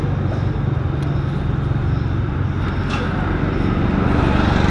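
A motorcycle engine idling close by, running steadily, with street traffic noise getting a little louder near the end.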